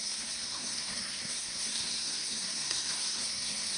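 Green peas frying in oil in a steel pot, sizzling steadily as yogurt is poured in from a cup.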